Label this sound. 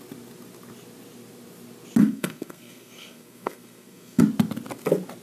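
play dough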